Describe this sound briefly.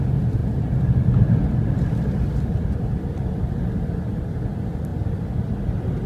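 Jet noise of a NASA ER-2's single F118 turbofan at takeoff power, fading steadily as the aircraft pulls away down the runway and climbs out, leaving a low rumble.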